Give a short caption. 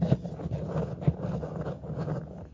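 Chalky white lumps being handled in a cardboard box: quiet scraping and rustling.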